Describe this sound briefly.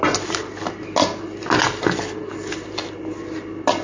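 Metal spoon clinking and scraping against a stainless steel bowl while tossing peanuts and chopped vegetables: a run of irregular, sharp clinks, about eight in all.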